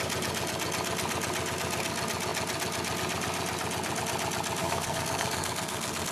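Two-needle post-bed compound-feed industrial upholstery sewing machine stitching a double seam through heavy sheet material at a fast, even rate, a continuous rapid clatter of needle strokes.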